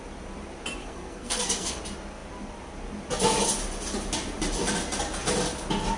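Metal spoon scraping mango pickle out of a steel bowl into a ceramic jar, with clinks of spoon against steel. A few short scrapes at first, then steady, busier scraping from about two and a half seconds in.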